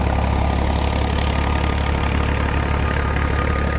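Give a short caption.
New Holland 480 tractor's diesel engine running steadily, with a faint thin whine above the engine note.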